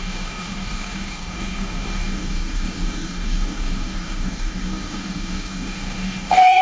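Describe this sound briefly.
GWR 5600 class 0-6-2T tank locomotive standing with steam hissing from its front end.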